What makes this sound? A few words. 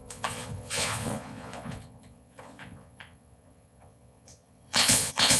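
nail gun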